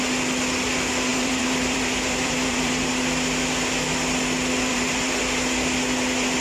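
Steady mechanical hum with a low droning tone over a hiss, like a fan or ventilation unit running, unchanging throughout.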